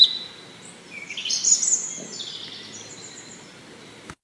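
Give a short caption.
Chicks peeping: many high, downward-sliding chirps in bursts of several at a time, with short lulls between.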